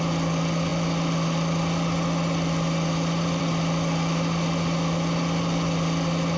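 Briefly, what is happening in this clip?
Diesel engine of a Case earthmoving machine running steadily at high speed.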